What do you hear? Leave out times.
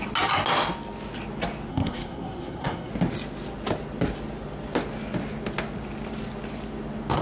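Bench scraper scraping and knocking on a countertop as wet dough balls are pushed and shaped.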